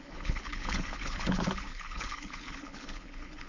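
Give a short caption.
Mountain bike rolling over a bumpy dirt trail.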